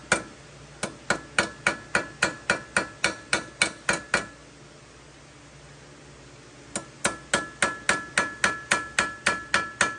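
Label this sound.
hammer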